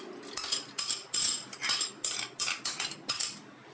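A steel spoon clinking sharply against the bowl and the rim of a pressure-cooker pot as soaked lentils are scraped in: about ten separate clinks over some three seconds.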